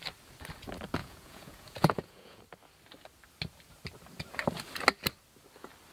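Scattered clicks and knocks of a Glide 'n Go XR transfer-lift seat being handled and fitted onto the lift's arm, with the sharpest knock a little over one and a half seconds in and a few more near the end.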